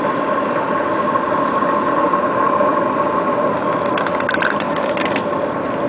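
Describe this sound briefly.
Steady engine-like hum with two constant tones, like a motor idling.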